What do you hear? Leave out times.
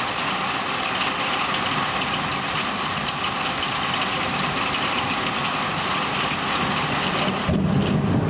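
Heavy rain falling steadily during a thunderstorm.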